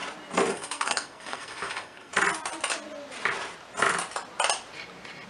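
Pinking shears cutting through fabric: about six separate, faint snips, unevenly spaced.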